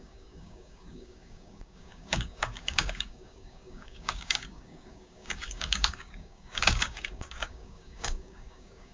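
Typing on a computer keyboard: quick runs of keystrokes in several short clusters, starting about two seconds in and stopping shortly before the end.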